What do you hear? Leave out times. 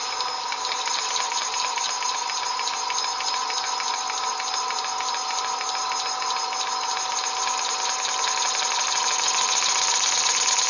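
Stuart S50 single-cylinder horizontal model steam engine running on compressed air, a steady mechanical hum with its flywheel spinning freely.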